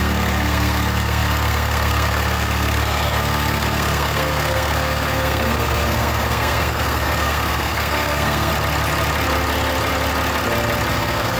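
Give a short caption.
A Ram's 6.7L Cummins inline-six turbo-diesel idling steadily with the hood open.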